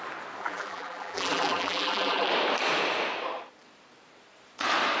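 A table tennis ball clicking lightly off bats and table in a rally. About one and a half seconds in, a loud, even rush of noise starts; it cuts off sharply about two seconds later, and a second rush begins near the end.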